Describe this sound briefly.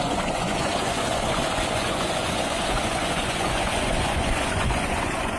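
Steady rush of water pouring from a farm pump set's outlet pipe into a concrete tank.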